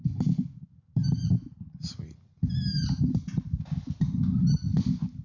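A podcast microphone being handled and repositioned on its mount: loud irregular low rumble and thuds on the mic, with three short high squeaks from the mount.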